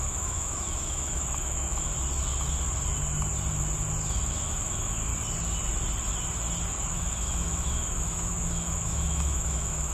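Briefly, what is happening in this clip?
Steady, unbroken high-pitched drone of forest insects over a low rumble, with faint short chirps here and there.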